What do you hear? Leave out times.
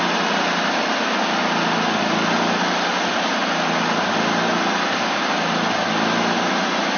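Homemade bandsaw mill running at cutting speed: its engine runs steadily at high revs, with the band blade and wheels spinning.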